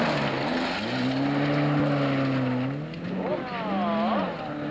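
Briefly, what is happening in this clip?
Rally car's engine at speed on a gravel stage.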